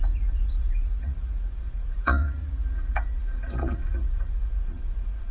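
The bird feeder's metal pole and hanger clink. A sharp knock about two seconds in rings briefly, followed by a lighter tick and a few faint clicks, over a low steady hum.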